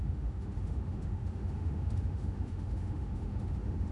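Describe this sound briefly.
VW single-cab pickup being driven: its air-cooled flat-four engine running steadily under way, with road noise.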